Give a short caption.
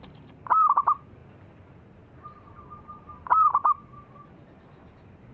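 Zebra dove (perkutut) calling loudly.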